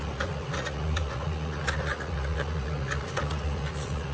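Scattered small plastic clicks and taps from a Kodak Kodamatic 930 instant camera being handled as its film door is unlatched and swung open, over a steady low hum.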